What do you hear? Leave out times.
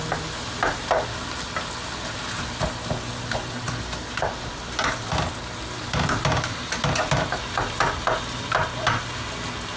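Ground beef browning in a large nonstick pot, sizzling.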